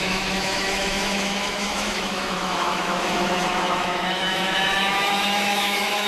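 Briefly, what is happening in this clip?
A pack of small two-stroke racing kart engines buzzing together at high revs, their pitches rising and falling as the karts brake and accelerate through the corners and pass by.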